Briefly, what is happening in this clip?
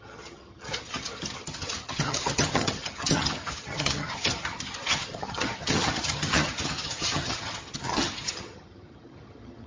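Great Pyrenees and golden retriever play-fighting: claws clicking and scrabbling on a hardwood floor in dense flurries, with dog panting and short play vocal noises, and two brief lulls along the way.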